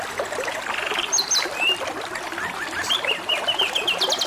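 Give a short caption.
Domestic canary singing in repeated phrases of fast trills and chirps, over a steady trickle of running water.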